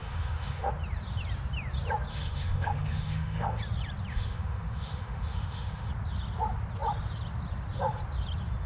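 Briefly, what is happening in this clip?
Animal calls: many quick, high, falling chirps throughout, with a few short lower calls, some in pairs, over a steady low rumble.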